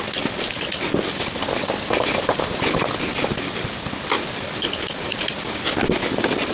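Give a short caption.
Scattered light clicks and taps of a hand-held Phillips screwdriver and screws working against a plastic motorcycle airbox cover as its screws are driven in by hand.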